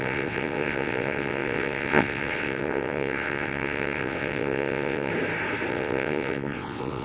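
Small gas soldering torch with a direct cone flame, hissing steadily as it heats a silver-solder joint on an orthodontic appliance. There is a single faint tick about one and a half seconds in, and the hiss turns slightly duller near the end.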